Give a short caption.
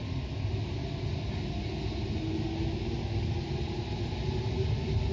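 Paris Métro Line 1 rubber-tyred train running at speed through a tunnel: a steady rumble and rush of tyres and air.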